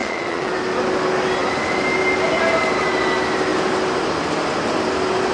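EF81 electric locomotive rolling slowly along the platform: a steady running hum with faint, drawn-out squeals from the wheels on the rails.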